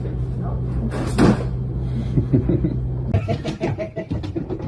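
Door and mail-slot flap knocking and rattling as a cat leaps at mail stuck in the slot, over a steady low hum. One sharp knock, about a second in, is louder than the rest. After that come a few short voice sounds.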